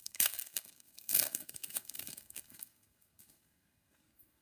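Shiny foil wrapper of a Panini Prizm Collegiate Draft Picks card pack being torn open and crinkled, loudest in two bursts in the first second and a half. It stops about three seconds in, leaving only a few faint clicks of card handling.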